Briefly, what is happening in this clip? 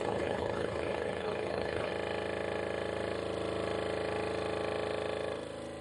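Hawk G4 scroll saw running and cutting through 2-inch-thick black walnut.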